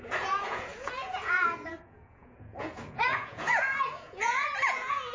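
Young children's voices: high-pitched, wordless chatter and vocalising in bursts, with a short lull about one and a half seconds in.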